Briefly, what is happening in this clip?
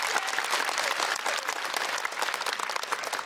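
Large audience applauding, many hands clapping together.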